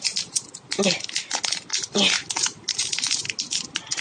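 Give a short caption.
Foil booster-pack wrapper crinkling in the fingers as it is worked at to tear it open, in short irregular crackles.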